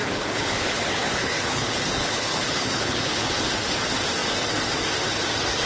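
Steady rush of falling and running water from a waterfall, an even hiss with no breaks.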